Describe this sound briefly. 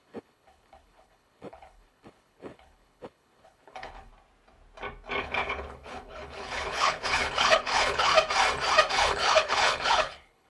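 Hand hacksaw cutting a metal screw clamped in a bench vise.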